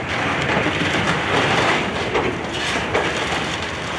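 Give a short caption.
Excavator demolishing a building: its engine runs under load while debris crunches and grinds.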